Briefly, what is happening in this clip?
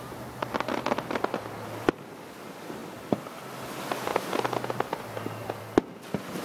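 Aerial fireworks bursting.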